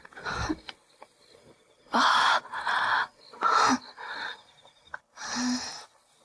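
A woman's pained breathing: about six short, sharp gasps and breaths, the loudest about two seconds in, then quiet.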